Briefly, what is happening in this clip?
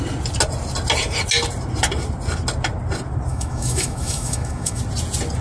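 Pliers clinking and knocking against a spin-on oil filter and nearby metal as the filter is worked loose. About half a dozen sharp metallic clicks come at irregular intervals over a steady low hum.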